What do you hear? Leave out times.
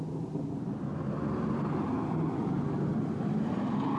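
Car engines running steadily.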